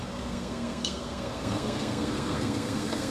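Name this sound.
frying pan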